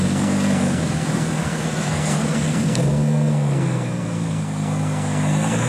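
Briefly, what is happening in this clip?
Lamborghini Gallardo Superleggera's V10 revving repeatedly at low speed and pulling away, each rev rising and falling in pitch over a steady burble.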